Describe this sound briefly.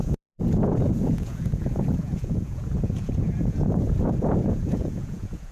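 Wind buffeting the microphone in uneven low rumbling gusts over floodwater flowing through a rice paddy.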